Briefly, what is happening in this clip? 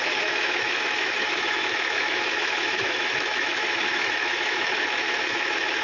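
Sonalika DI-50 RX tractor's diesel engine idling steadily.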